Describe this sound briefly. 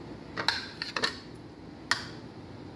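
A metal spoon clinking and scraping against a stainless steel pot.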